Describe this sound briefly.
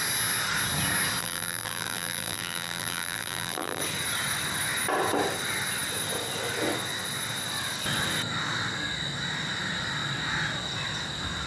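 Knife blade drawn along a steel honing rod.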